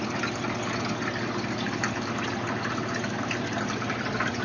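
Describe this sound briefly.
Aquarium filter and pump running: steady trickling and splashing of circulating water over a low, even hum.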